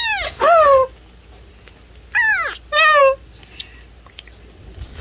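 Two-week-old kitten mewing four times: short, high-pitched mews in two quick pairs about two seconds apart, each falling in pitch at the end.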